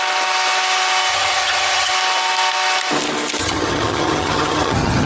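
A plastic welder's hot triangular foot scraping and rubbing as it works melted zip-tie filler into a high-density polyethylene canoe hull, with a few light clicks. Underneath is a steady hiss and hum that changes abruptly twice.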